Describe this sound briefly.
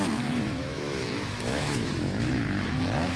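Motocross dirt bike engines revving hard on a track, their pitch rising and falling repeatedly as the throttle is worked over jumps.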